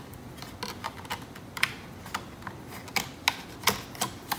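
Thin metal RAM cover on a Dell Precision 7530 laptop being set in place and pressed down by fingers: a string of light, irregular clicks and taps, the sharpest in the second half.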